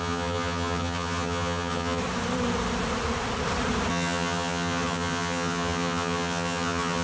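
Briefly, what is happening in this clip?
A honeybee swarm buzzing: the dense, steady hum of thousands of bees in flight and crowding together as the colony swarms.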